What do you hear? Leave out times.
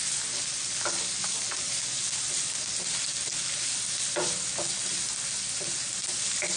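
Chopped onion, ginger and herbs sizzling in hot olive oil in a frying pan over high heat, stirred with a wooden spatula that scrapes and taps the pan now and then.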